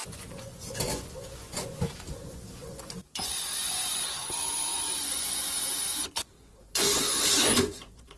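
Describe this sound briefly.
Large angle grinder switched on.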